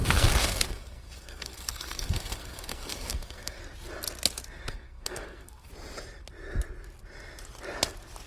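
Mountain bike crash on a dirt trail: a loud rush of the bike and rider going down through brush about half a second in, followed by scattered clicks and rustling of the bike and rider on the ground, with the rider breathing hard.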